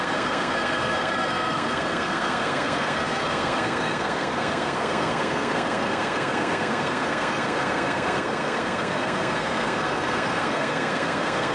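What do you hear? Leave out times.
Helicopter cabin noise in flight: the steady drone of the rotor and airflow with a constant high-pitched turbine whine, heard from inside the cabin. It stays even throughout.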